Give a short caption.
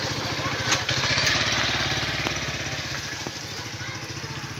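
A small engine running with an even, rapid pulsing beat.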